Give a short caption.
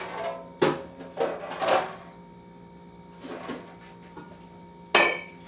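Dishes and utensils clattering at a kitchen counter as they are handled: a few short knocks and clinks.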